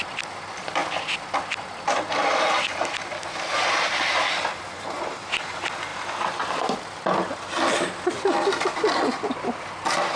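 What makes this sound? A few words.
snow shovel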